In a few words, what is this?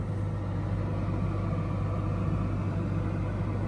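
machine hum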